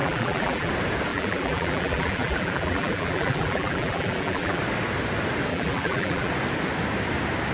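Steady rushing of a stream flowing close by, an even wash of water noise.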